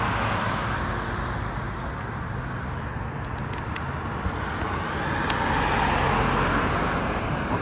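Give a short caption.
Road traffic on a multi-lane street: a steady wash of tyre and engine noise, with several cars passing one after another, each swelling and fading away.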